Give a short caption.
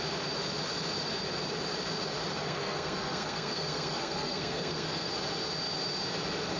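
Boeing 777-200ER's twin jet engines at takeoff thrust on the runway: a steady low drone with a high, steady whine above it.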